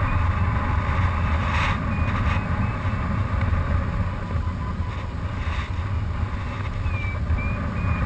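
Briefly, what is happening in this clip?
Wind rushing over the camera of a paraglider in flight, a steady low buffeting with a few brief stronger gusts. Short beeps from the glider's variometer come and go, shifting in pitch, the climb signal heard while thermaling.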